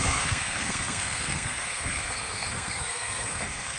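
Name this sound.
angle grinder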